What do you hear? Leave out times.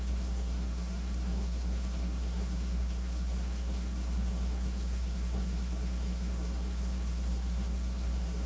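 Steady, faint electrical mains hum with a light hiss, unchanging throughout; no singing or speech comes through.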